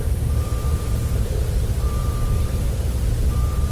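Steady low background rumble, with a faint thin tone that sounds three times, about a second each.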